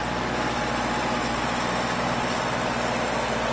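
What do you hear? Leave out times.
Kubota compact tractor's diesel engine running steadily under the load of a grapple full of sawn boards.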